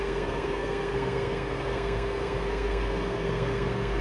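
Steady background hiss with a constant low hum running under it.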